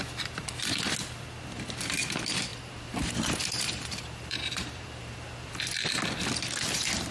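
Loose automotive wires and plastic harness connectors rustling and clicking as a hand sorts through them in a plastic bin: scattered soft clacks and rustles with quiet gaps, busiest near the end.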